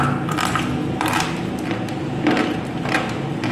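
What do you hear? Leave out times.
Slate pencil being bitten and chewed.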